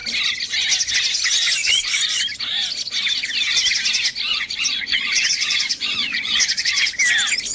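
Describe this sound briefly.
Dense, unbroken chattering of many small birds: overlapping quick chirps, squeaks and twittering calls, loud and steady throughout.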